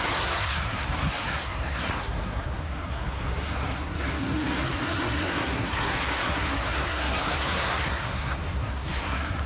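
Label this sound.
waves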